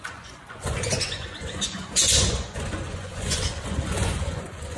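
Budgie wings flapping in uneven flurries, with a sharp click about two seconds in.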